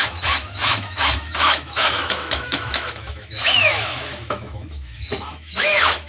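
Cordless drill driving screws through a wooden batten into wall plugs in a concrete wall, run in short bursts with the motor whining up and down. A longer run about three and a half seconds in has its pitch falling.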